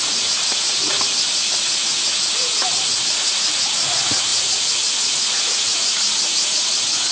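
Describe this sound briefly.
A steady high buzz of summer insects, with a fine regular pulsing.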